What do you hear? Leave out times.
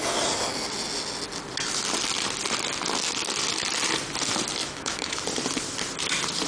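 Clear plastic shrink-wrap on a cardboard laptop box being slit with a box cutter and pulled off, crinkling and tearing, with scattered clicks and taps against the box.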